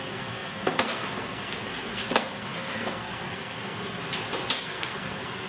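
Kitchen utensils clicking and knocking a few times, at irregular moments, over a steady hiss.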